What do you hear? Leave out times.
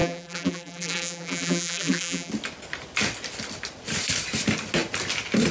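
A large tripod's legs being handled and adjusted: a run of irregular clicks, knocks and light rattles from the leg sections and their clamps.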